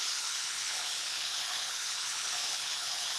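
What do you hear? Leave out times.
Angle grinder with a sanding disc grinding and polishing a steel sickle blade: a steady hiss over a faint motor whine.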